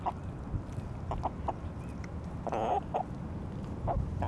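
Several hens clucking in short, scattered calls, with one longer, louder call about two and a half seconds in.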